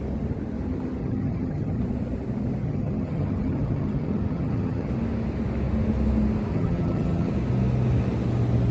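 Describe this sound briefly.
Wind buffeting a handheld phone's microphone in a steady low rumble, with road traffic running underneath.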